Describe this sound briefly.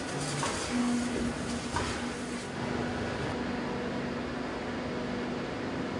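Shoe-factory workshop ambience: a steady machine hum.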